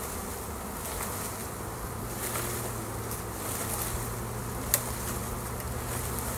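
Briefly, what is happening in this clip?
A swarm of honeybees buzzing steadily as their branch is shaken, with scattered sharp clicks.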